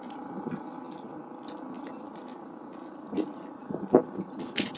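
Fishing net being hauled in by hand over the side of a small boat, over a steady low background, with a sharp knock about four seconds in and a short noisy burst near the end.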